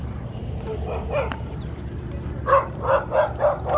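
A dog barking: one bark about a second in, then a quick run of about five barks near the end.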